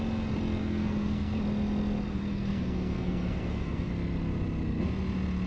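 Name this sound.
motorcycle engine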